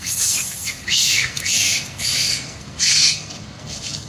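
Macaques screaming: a run of about six loud, high-pitched cries, each under a second long, the loudest about three seconds in.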